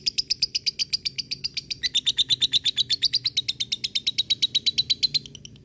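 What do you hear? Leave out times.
Lovebird calling.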